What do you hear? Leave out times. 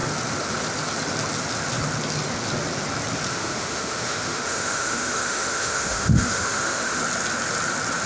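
Heavy cloudburst rain pouring steadily onto paving as a constant hiss. A few short, low thumps break through it.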